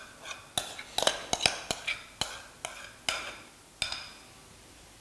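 Metal spoon tapping and scraping against a glass mixing bowl and glass dish as cream mixture is scooped and spread: a dozen or so light, irregular clinks over about four seconds, then they stop.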